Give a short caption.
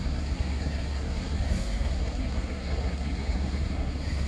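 Diesel engines of Alexander Dennis Enviro200 single-deck buses running as they manoeuvre and pull across a bus station, a steady low rumble throughout. Several short air-brake hisses break in.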